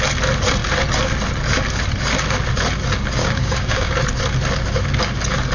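Dense small crackling and clicking from eating and handling food close to the microphone, over a steady low hum.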